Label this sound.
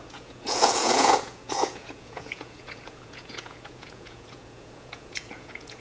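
noodle slurping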